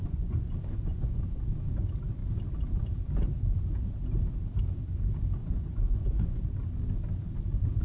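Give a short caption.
Car driving, heard from inside the cabin through a windshield dashcam's microphone.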